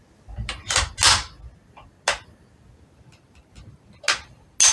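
Ruger PC 9mm carbine's action being worked in a function test: about five sharp metallic clacks, a quick pair, a single, then another quick pair, as the bolt is cycled and the trigger tried. The reassembled action is working properly.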